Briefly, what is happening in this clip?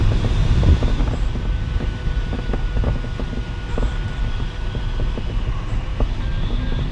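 Airflow rushing past an LS 5 sailplane's cockpit, with low rumble and buffeting on the microphone. Over it.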